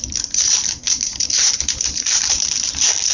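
Foil wrapper of a 2013 Topps Archives baseball card pack being torn open and crumpled by hand: a steady run of sharp crinkles.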